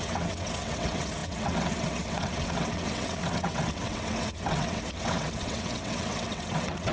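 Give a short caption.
Chopped serrano peppers, garlic and cumin seeds sizzling steadily in hot oil in a small frying pan as they are sautéed and stirred with a silicone spatula.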